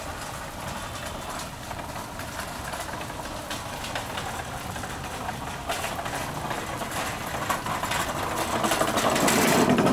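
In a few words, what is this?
vehicle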